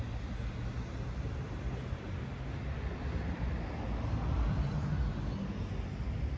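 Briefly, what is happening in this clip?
Steady low rumble of city street traffic: cars and a tram moving through a junction.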